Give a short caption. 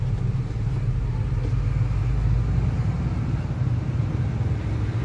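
A vehicle engine running steadily, giving an unchanging low hum.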